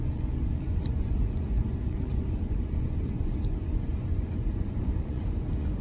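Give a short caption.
Steady low rumble of a car heard from inside the cabin, with a faint hum.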